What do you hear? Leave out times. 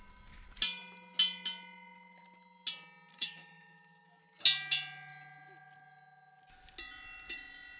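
Small metal bells hung on a wooden pole, struck one at a time by hand. There are more than a dozen strikes at an uneven pace, some in quick pairs, each leaving a clear ringing note that slowly dies away and overlaps the next.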